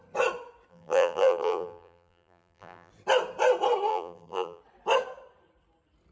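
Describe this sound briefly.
Thai Bangkaew dog barking over and over, in quick runs of several barks with brief pauses between them.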